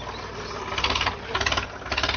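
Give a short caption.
Tractor's diesel engine running, with several short louder surges as it is worked.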